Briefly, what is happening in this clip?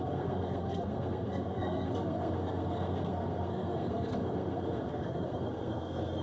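Fishing boat's engine and deck net-hauling winch running steadily, with a constant low hum.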